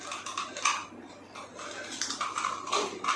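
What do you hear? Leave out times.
A plastic spoon scraping and tapping as baking soda is scooped from a cup and tipped into a plastic funnel, in an irregular run of clicks and short scrapes.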